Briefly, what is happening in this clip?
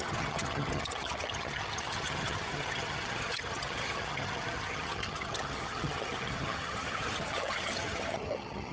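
Hands digging and scooping in wet mud and shallow water: irregular squelching, sloshing and splashing.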